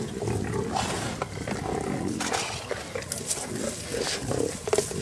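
Several lions growling continuously as they feed together on a zebra kill, with a few sharp clicks mixed in.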